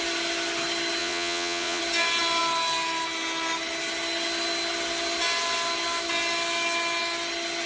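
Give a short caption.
Router in a router table running steadily with a high whine as a wooden board is fed along the fence past the bit, with a vacuum pulling dust through the hose on the fence.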